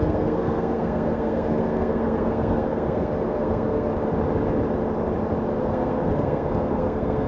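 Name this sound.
ultralight trike engine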